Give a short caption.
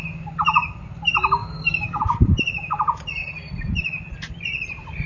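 Birds calling in the trees.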